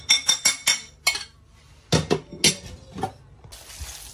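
Kitchenware clinking: a quick run of about six sharp, ringing clinks in the first second, then a few duller knocks. Near the end a spatula stirs chopped chicken mince in a steel bowl with a soft hissing scrape.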